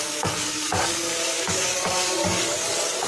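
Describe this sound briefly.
Chicken strips with onion and pepper sizzling in oil in a frying pan, starting to brown. A utensil stirs them.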